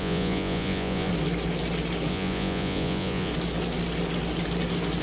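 Chicken adobo simmering in a pan, its sauce bubbling and sizzling steadily, over a steady low hum.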